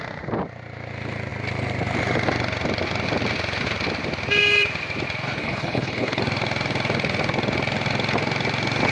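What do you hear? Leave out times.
Motorcycle and scooter engines running steadily while riding at speed, with heavy road and wind noise.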